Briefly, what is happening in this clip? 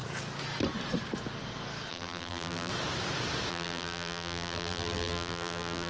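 Steady city street traffic noise.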